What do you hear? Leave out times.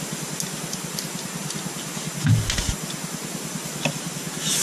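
Handling noise from an AR-15 and its metal scope mount.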